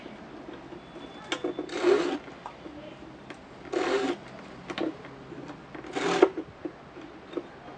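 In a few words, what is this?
file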